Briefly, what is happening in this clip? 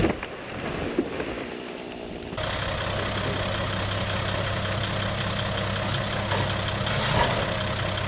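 A felled tree crashing to the ground.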